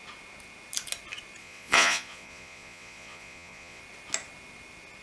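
Hands working on a small plastic model-train part: a few light clicks and taps about a second in, then a short crackling rustle about two seconds in as double-sided adhesive tape is handled and pressed on, and one more click later.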